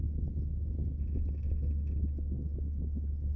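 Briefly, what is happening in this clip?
Steady low rumble inside a moving gondola cable car cabin, with faint crackling and a faint high tone that comes and goes a few times.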